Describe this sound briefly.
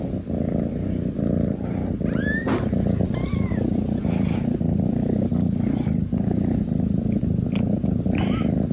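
Calico kitten purring steadily while being massaged, a sign of contentment.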